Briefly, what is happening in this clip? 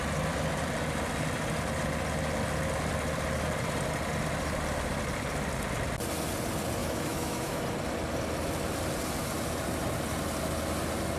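Kubota DC-95 combine harvester running steadily in a rice paddy, engine and harvesting machinery under load.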